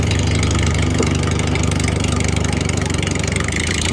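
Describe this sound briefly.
Steady engine-like running with a low, rapid chug.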